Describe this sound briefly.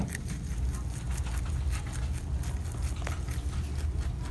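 A domestic rabbit chewing romaine lettuce and parsley: a quick, irregular run of small crisp crunches, over a low steady hum.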